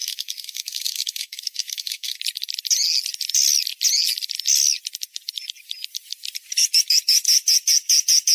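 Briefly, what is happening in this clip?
Swiftlet call recording, a 'suara panggil' lure track played to draw swiftlets into a nest house.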